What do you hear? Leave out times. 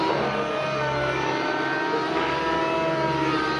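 O.S. MAX-55HZ glow engine of a JR Vibe 50 NEX radio-controlled helicopter running at high revs in aerobatic flight.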